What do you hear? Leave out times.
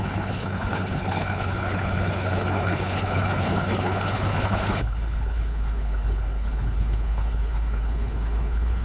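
Heavy diesel earthmoving machinery running with a steady engine note.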